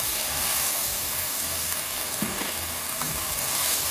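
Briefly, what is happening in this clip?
Meat stock poured into a hot pot of fried tomato puree, sizzling.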